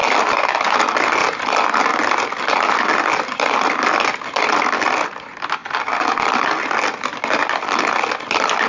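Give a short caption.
Paper-craft Garapon bingo machine being hand-cranked: small balls rattle and tumble inside its cardboard drum and roll down the cardboard board, with a few short pauses.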